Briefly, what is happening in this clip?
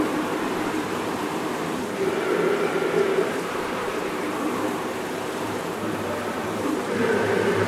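Water spraying from a showerhead, several recordings layered into a steady rushing hiss.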